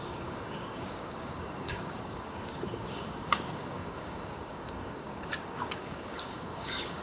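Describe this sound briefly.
Water dripping and splashing lightly into the river: scattered single drips at uneven intervals over a steady, soft background hiss.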